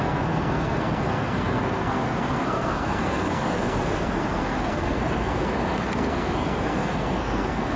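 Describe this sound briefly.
Steady street traffic noise as TTC Flexity Outlook streetcars approach along their tracks.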